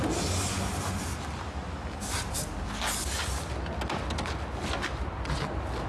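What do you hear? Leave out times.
Car seat being pulled out through the door opening and handled: the upholstery and frame scrape and rustle against the door.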